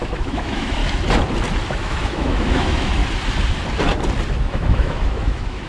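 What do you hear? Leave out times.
Wind buffeting the microphone over the wash of the sea around a small boat.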